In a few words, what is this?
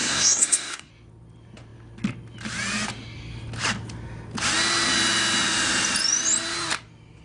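cordless drill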